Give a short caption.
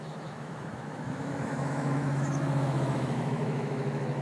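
A road vehicle passing over background traffic noise.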